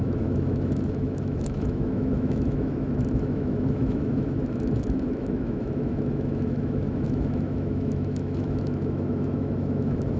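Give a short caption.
Car engine heard from inside the cabin, pulling away from a stop.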